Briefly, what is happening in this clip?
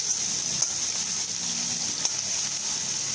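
Sliced onions sizzling steadily in hot oil in a wok, stirred with a metal spatula that clicks now and then against the pan.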